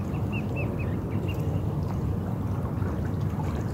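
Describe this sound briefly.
Small waves lapping and gurgling against shoreline rocks over a steady low rumble.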